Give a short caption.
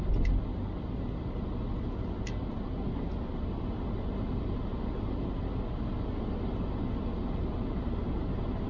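Car cabin noise while driving: a steady low engine and road rumble, broken by a few louder low thumps and a handful of faint scattered clicks.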